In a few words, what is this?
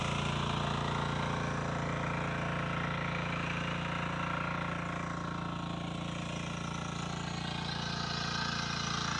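power weeder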